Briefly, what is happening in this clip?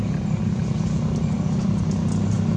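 An engine running steadily.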